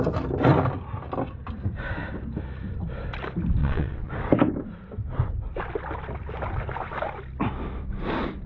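Water sloshing and splashing against the hull of a small open fishing boat in irregular surges, over a steady low engine rumble.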